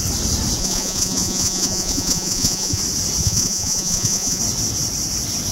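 A chorus of insects: a steady high-pitched buzz, with a low rumble beneath.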